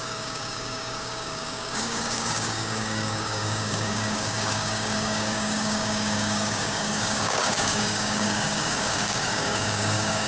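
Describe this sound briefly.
Shark upright vacuum cleaner starting up.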